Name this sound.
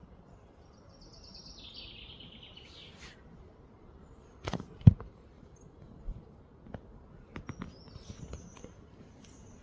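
bird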